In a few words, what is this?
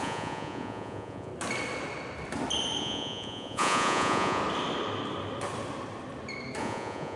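badminton racket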